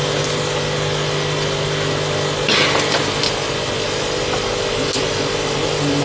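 Steady electrical hum with several sharp clicks and taps from handling the inverter circuit board, the loudest a little under two and a half seconds in.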